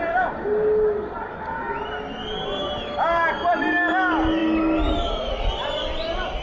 Jogo do Vila Nova pela Serie B de 2009
10 August 2009, 22:00